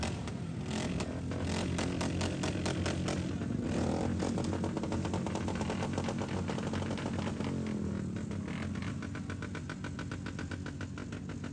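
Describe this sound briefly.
Sport motorcycle engine revved over and over, about six blips with the pitch rising and falling each time. After an abrupt cut, motorcycle engines run steadily with a rapid even beat.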